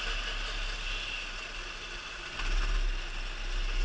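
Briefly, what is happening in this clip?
270 cc kart engine running hard through a lap, heard onboard with wind noise on the microphone. The engine note eases off and picks up again through the corners.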